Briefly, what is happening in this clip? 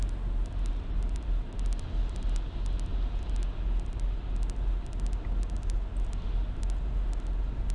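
Car driving at steady speed, heard from inside the cabin: a continuous low rumble of road and engine noise.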